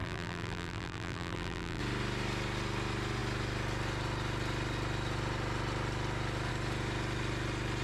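Honda GX390 single-cylinder four-stroke petrol engine on a generator running steadily at its governed speed. Near the end its pitch drops and the firing slows as the engine winds down.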